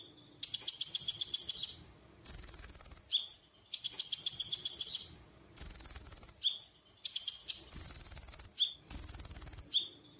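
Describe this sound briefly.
Male kolibri ninja (van Hasselt's sunbird) singing in full voice.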